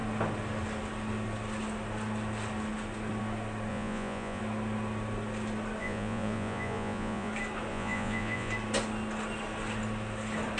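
Steady low electrical hum of a running machine, two tones, the lower one breaking off briefly every few seconds. A few light clicks come over it, with one sharp click about eight and a half seconds in.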